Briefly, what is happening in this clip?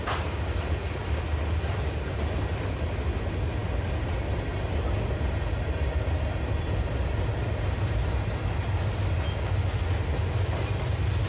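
Freight cars of a Union Pacific manifest train rolling past: tank cars, a covered hopper and flatcars loaded with steel coils, a loud, steady rumble of steel wheels on the rails.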